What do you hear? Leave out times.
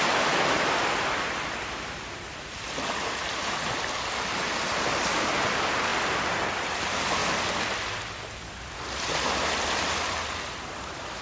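Ocean waves washing up onto a sandy beach.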